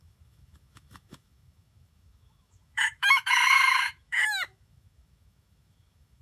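Red junglefowl rooster crowing once, about two and a half seconds in: a short crow of under two seconds, broken into several parts and ending in falling notes.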